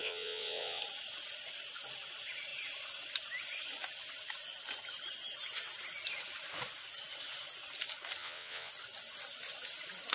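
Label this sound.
insects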